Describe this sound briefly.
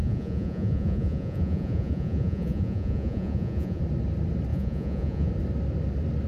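Jet airliner cabin noise over the wing during takeoff: the engines at takeoff thrust make a loud, steady rumble that carries on unbroken as the plane leaves the runway and climbs.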